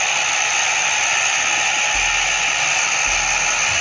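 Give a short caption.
Hammer drill with a small masonry bit boring into a plastered wall, running at full speed.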